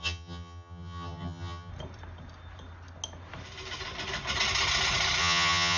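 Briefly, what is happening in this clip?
Aerosol spray paint can: a few sharp clicks and rattles.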